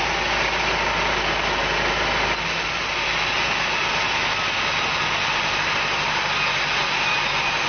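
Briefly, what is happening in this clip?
36-inch band sawmill running and ripping a large mahogany plank.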